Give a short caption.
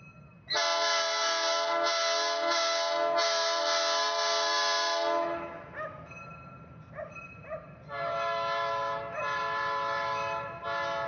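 Diesel locomotive's air horn sounding three long blasts as the train approaches. After the horn stops, the locomotive's engine runs with a low pulsing rumble as it passes, and a thin high wheel squeal sets in as the passenger cars roll by.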